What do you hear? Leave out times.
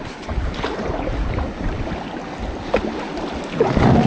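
Kayak paddle strokes splashing in a small stream, with water rushing around the boat.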